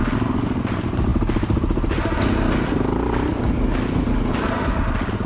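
Enduro motorcycle engine running under way, its revs rising briefly about halfway through, with repeated knocks and clatter.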